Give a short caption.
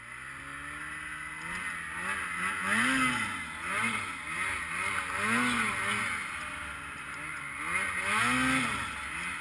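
2022 Ski-Doo Freeride 850 Turbo's two-stroke twin engine revving up and falling back in repeated throttle surges while riding through deep powder.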